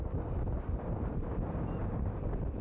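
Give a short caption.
Motorcycle engine running while riding, under heavy wind rumble on the microphone.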